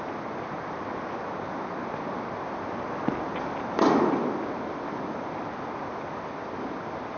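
A tennis racket hits the ball once about three and a half seconds in: a sharp pop that rings on in the indoor hall, just after a lighter tap. A steady rushing noise runs underneath.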